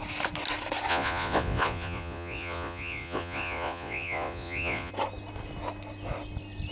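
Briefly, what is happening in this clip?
Scuffling and sharp knocks from a tug-of-war with a dog over a fabric bite tug on grass.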